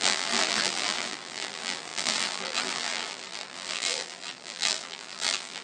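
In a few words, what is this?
paper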